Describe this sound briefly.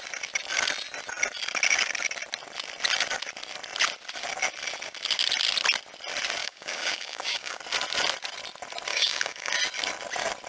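Garage work sounds from an engine-removal teardown, sped up about thirty times: a dense, irregular jumble of short, high-pitched clicks, rattles and crinkles, with nothing low in pitch.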